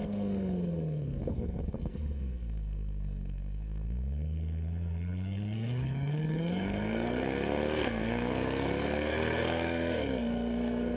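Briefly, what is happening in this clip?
Exhaust note of a 2012 Mercedes C63 AMG's 6.2-litre V8 on the stock exhaust, heard at the tailpipes while driving.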